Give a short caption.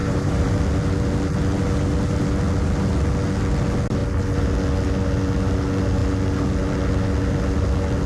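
Ultralight aircraft's engine and propeller running steadily.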